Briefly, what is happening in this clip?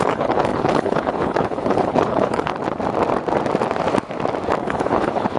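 Riding inside a moving city bus: steady engine and road noise in the cabin, with many small rattles and knocks throughout.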